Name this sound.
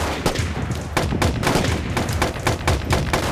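gunfire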